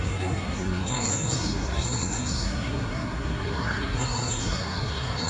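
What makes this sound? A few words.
bird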